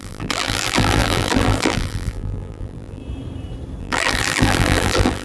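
Honda CBR250R's electric starter cranking its single-cylinder engine in two bursts of about a second and a half each, with a strange noise from the engine. The engine turns over but does not catch: a no-start that the owner ties to the bike standing out in heavy rain.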